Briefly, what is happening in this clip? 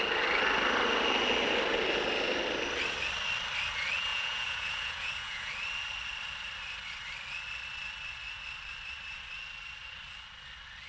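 High whine of the RC screw tank's electric drive motors and planetary gearboxes as it drives through snow.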